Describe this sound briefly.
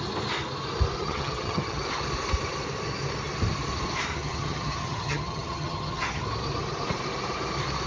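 Sola-Tecs C1000 rotating solar-panel cleaning brush on a water-fed pole, running with a steady whine over a water hiss, with scattered light clicks as it is worked across the panels.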